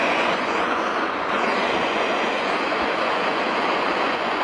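Loud, steady FM radio static hissing from a Philips BT64W portable speaker in FM mode while it is not tuned to a station. The hiss starts and stops abruptly.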